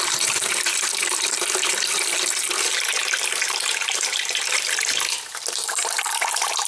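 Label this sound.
pouring water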